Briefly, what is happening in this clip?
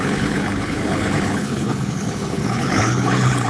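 Off-road 4x4's engine running at low speed as it crawls along a muddy, rutted track, its note rising and falling in steps with the throttle, heard from inside the vehicle.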